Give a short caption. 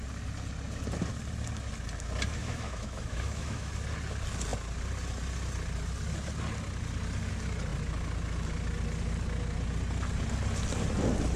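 Off-road 4WD ute's engine running at low revs as it crawls over a rutted, rocky track.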